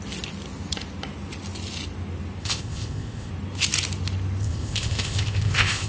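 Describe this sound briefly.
Wooden rolling pin rolling out soft dough on a floured surface: irregular scrapes and light knocks.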